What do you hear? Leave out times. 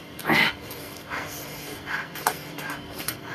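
Two people eating spicy instant noodles: repeated slurps and chewing, with a few light clicks of forks on plates.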